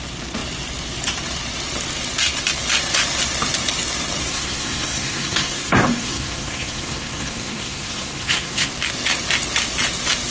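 Garlic and butter sizzling in a frying pan with a steady hiss. Two runs of quick sharp clicks, about two seconds in and again near the end, and a single knock about six seconds in.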